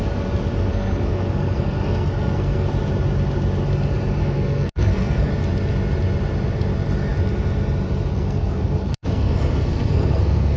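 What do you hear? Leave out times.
Jet airliner passing low overhead: a loud, steady engine rumble with a few held tones, one of them slowly rising in the later part.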